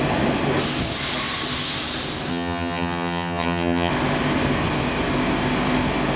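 Stockholm C14 metro train standing at a station: a burst of compressed-air hiss lasting about two seconds, starting about half a second in, then the steady hum of the train's onboard equipment with a few held low tones.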